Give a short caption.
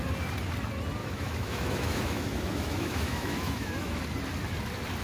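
A newborn puppy whimpering in thin, high-pitched cries.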